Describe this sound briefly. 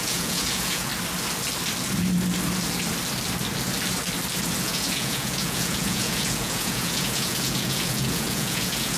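Steady heavy rain falling in a thunderstorm.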